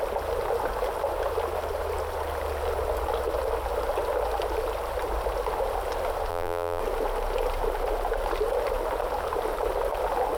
Early spring mountain water rolling small rocks around Nerja, Spain; recorded under bridge, about one minute in vehicle loaded with heavy bass beat passes over...
Málaga, Andalucía, España